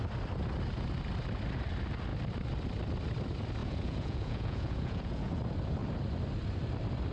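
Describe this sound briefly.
Rental kart engine running steadily at racing speed, heard onboard, with wind rushing over the microphone.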